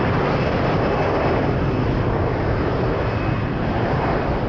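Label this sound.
jet airliner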